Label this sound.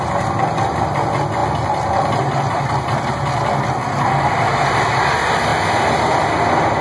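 volcano show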